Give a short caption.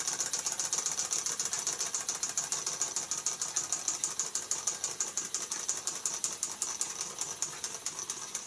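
Meccano toy steam engine running.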